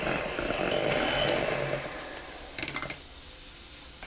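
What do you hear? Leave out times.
Electric hand mixer running.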